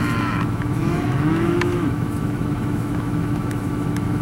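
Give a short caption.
Angus-cross beef cattle mooing and bawling in a herd, about half a dozen separate calls spread through, some overlapping one another. A steady low hum runs underneath.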